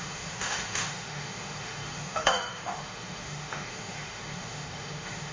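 Metal cookware clinking: a few light knocks, and one ringing clang of metal on metal about two and a half seconds in, over a steady low hum.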